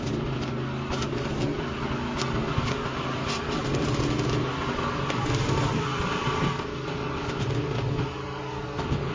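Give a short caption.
Stick (arc) welding on a steel-tube frame.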